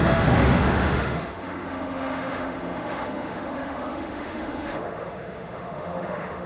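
Loud engine noise that drops suddenly about one and a half seconds in to a quieter, steady engine drone.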